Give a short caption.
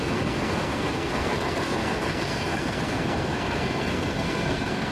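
Long Norfolk Southern freight train of boxcars, a tank car and coal hoppers rolling past at speed: a steady, loud clatter and rumble of steel wheels on the rails.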